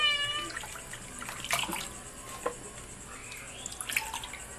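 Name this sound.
cat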